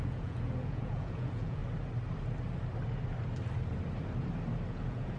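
Whale-watching boat's engine running with a steady low hum, under a constant rushing noise of wind and water.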